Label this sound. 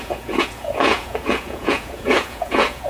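chewing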